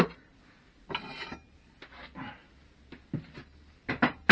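Steel press plates and parts being handled at a hydraulic shop press: metal-on-metal clanks and scraping. There is a sharp knock near the start, a scrape about a second in, further clatter and a couple of light clicks, then three quick loud knocks near the end.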